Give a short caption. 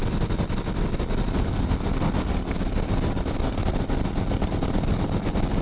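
Motorcycle engine running steadily while riding, mixed with road and wind noise.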